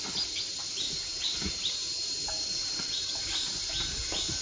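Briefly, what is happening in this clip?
A bird chirping over and over.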